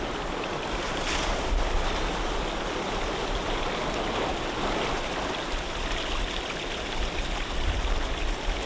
sea in springtime in Punta Secca (Santa Croce camerina, RG - Sicily, Italy) -April 2003
Punta Secca, Province of Ragusa, Italy